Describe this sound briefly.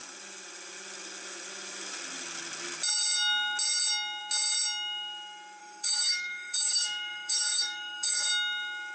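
Simplex 4080 10-inch high-output vibrating bell ringing in short coded bursts of about four strokes per group, pulsed by a clockwork coded pull station.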